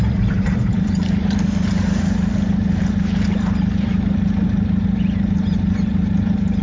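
A boat's motor running steadily, a constant low drone, with a single short click near the end.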